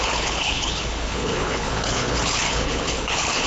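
Rustling and handling noise as artificial flowers and a wicker basket are moved about, with a couple of light clicks in the second half.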